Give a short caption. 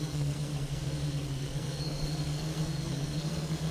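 FPV drone's electric motors and propellers buzzing, heard from the onboard camera, the pitch rising and falling as the throttle changes.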